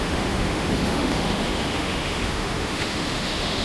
Mokrovraty, Mokrovraty, Česko - Forest settlement
A forest settlement with cottages and weekend-houses. Birds singing, human voices and footsteps, dog barking.
Zoom H2n, 2CH, handheld.